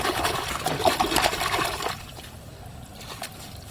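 Many small fish thrashing in shallow water in a net as a hand scoops through them: a dense wet crackle of splashes for about two seconds, then only a few scattered splashes.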